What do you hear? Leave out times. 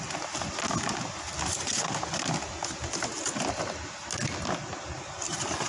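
Dry wood veneer sheets and offcuts being handled, giving irregular rustling, crackling and clacking.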